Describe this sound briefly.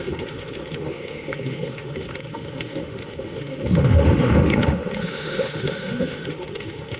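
A scuba diver breathing through a regulator.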